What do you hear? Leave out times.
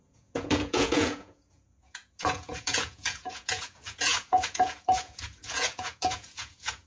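Wooden pestle pounding shredded green papaya in a clay mortar for som tam, with a metal spoon clinking against the mortar as it turns the mix.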